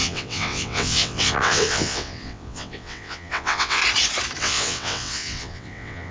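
Pages of a paperback colouring book being turned by hand: soft paper rustling and sliding in a few bursts, loudest about one and a half seconds in and again around three and a half to four and a half seconds in.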